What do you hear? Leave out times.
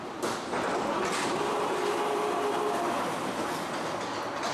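Copenhagen Metro train at the station.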